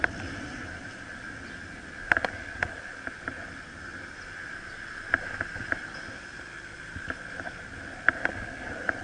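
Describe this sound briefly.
A bicycle being ridden over pavement.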